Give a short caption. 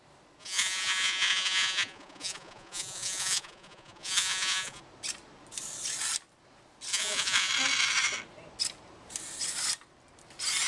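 Small electric drive motors and gearing of a homemade painting robot whirring as it drives, a high, rough whir.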